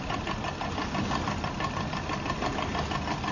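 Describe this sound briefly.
A small STARPOWER QX6 hot-air Stirling engine running steadily, its pistons and flywheel making a quick, even ticking clatter.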